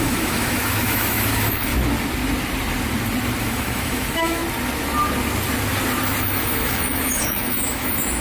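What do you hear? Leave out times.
Heavy rain falling steadily on a street.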